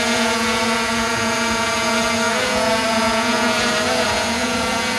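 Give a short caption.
Holy Stone HS700E quadcopter hovering close by: a steady buzzing whine from its brushless motors and propellers.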